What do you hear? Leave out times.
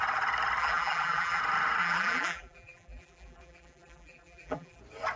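Metal Euler's disc spinning and rolling on a wooden countertop with a steady whirring rattle.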